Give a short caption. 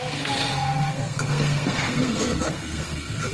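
Potato chips frying faintly in hot ghee in a steel pan, with a few light clicks of a metal spoon against the pan as the browned chips are lifted out.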